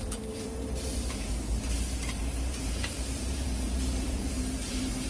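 Thin slices of meat sizzling on a flat-top griddle, with a few sharp clicks and scrapes of a metal spatula as they are turned. A low steady hum and rumble run underneath.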